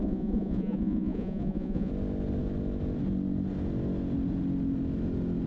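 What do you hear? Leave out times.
Ducati Hypermotard 950's L-twin engine running at a steady cruise, with wind rush over the rider.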